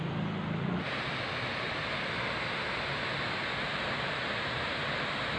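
Steady rush of water pouring over a small river weir, starting suddenly about a second in. Before it, a low steady hum.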